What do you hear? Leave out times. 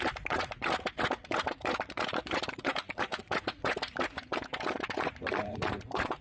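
A group of boys clapping their hands: a dense, continuous run of sharp claps that starts suddenly.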